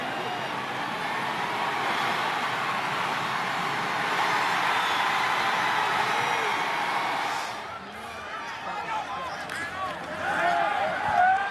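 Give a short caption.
Football stadium crowd cheering during kickoff returns.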